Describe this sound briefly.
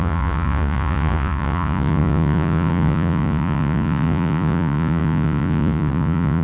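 1967 Chevelle's LS1 5.7-litre V8 under way.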